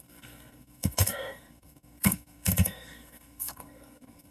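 A handful of sharp key taps on a calculator, spaced irregularly, as prices are entered to be added up.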